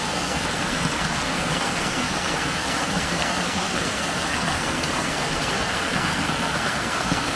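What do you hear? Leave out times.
Rain runoff flowing steadily through a muddy gully and spilling through a log leaky weir.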